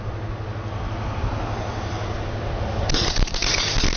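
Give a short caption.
MIG welder tacking galvanised sheet steel.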